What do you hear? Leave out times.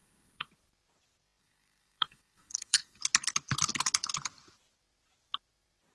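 Typing on a computer keyboard.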